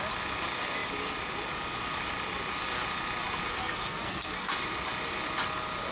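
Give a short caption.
Steady engine drone, typical of a portable hydraulic power unit running to drive rescue tools.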